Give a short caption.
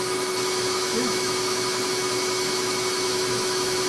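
Air track's blower running: a steady rush of air with a constant whine of several fixed tones.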